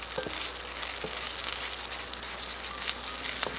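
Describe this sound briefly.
Tuna and pesto sauce frying with a steady sizzle in a nonstick pan, with a wooden spatula scraping and knocking against the pan now and then as it is stirred.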